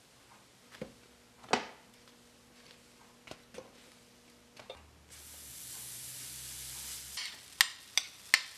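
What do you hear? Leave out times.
Batter hissing on the hot plates of a waffle iron, with scattered sharp clicks, taps and clinks of utensils and cookware.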